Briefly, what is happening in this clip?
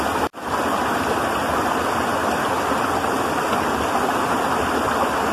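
Shallow creek water running steadily over and between rocks, a continuous babbling rush.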